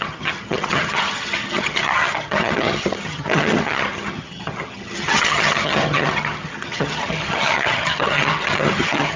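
A cardboard shipping box being handled and opened by hand: irregular scraping, rustling and knocking of the cardboard and its flaps, with louder bursts about three and a half and six seconds in.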